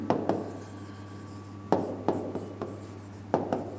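Pen or stylus writing on an interactive display board: a handful of faint, short taps and scratches as letters are written.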